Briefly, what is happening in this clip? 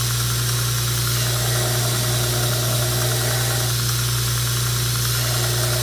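Belt grinder running with a steady motor hum while a knife's handle scales are ground down flush with the tang against the belt.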